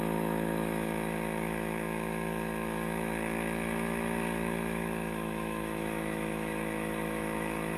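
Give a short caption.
ATV engine of a track-equipped quad pulling away.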